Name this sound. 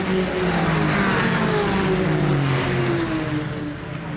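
race car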